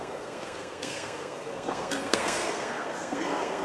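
Hall ambience with a steady crowd murmur, and two sharp smacks of boxing gloves a little after two seconds in.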